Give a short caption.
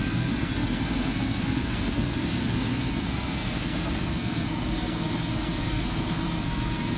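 Helicopter in flight heard from inside the cockpit: a steady, loud engine and rotor drone with a constant hum.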